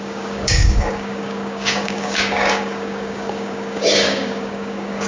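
Handling noise from a phone screen being turned over in the hand: a thump about a second in, a few light clicks, and a rustle about four seconds in, over a steady low hum.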